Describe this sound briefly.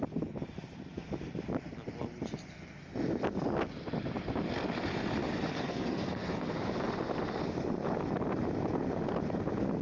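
A Borus SCOUT-PRO XL amphibious all-terrain vehicle running as it drives through shallow water, its engine and churning tracked wheels throwing up spray, with wind on the microphone.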